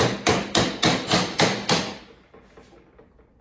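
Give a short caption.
Hammer tapping on the tubular metal frame of a tripod-stand chair.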